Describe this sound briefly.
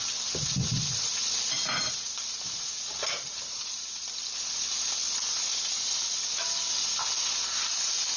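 Pot roast searing in a cast-iron skillet, sizzling steadily with scattered pops and crackles.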